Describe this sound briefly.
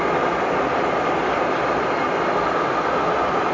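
Boeing 737-800's CFM56-7B turbofan engines running at taxi power: a steady jet rush with a faint high whine.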